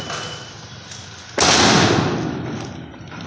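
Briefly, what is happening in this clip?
Bamboo poles being dropped onto a pile.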